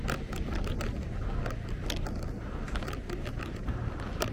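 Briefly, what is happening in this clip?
Street ambience on a cobbled city street: a low, steady rumble with frequent light, irregular clicks and taps.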